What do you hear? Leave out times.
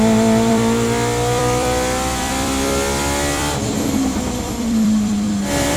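Subaru BRZ SP3 race car's short-stroke 2-litre flat-four boxer with individual throttles and a 4-1 exhaust, heard from inside the cockpit, accelerating hard through its sequential gearbox. The engine pitch climbs and drops sharply at each upshift.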